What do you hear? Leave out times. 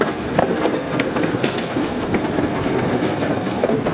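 Steam locomotive running along the track: a steady clatter of wheels and running gear, with many short sharp clanks.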